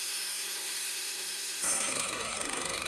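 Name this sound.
scroll saw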